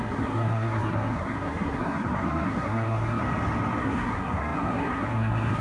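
Steady airport apron rumble with a thin, steady high whine. A low hum swells about every two and a half seconds.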